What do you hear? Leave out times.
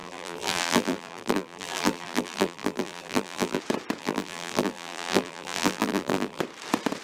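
Fireworks display.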